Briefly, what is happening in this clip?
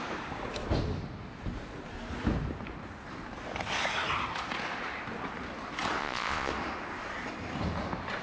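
Sounds of a 3v3 game in play: a steady scraping, rolling noise broken by several sharp thuds and knocks.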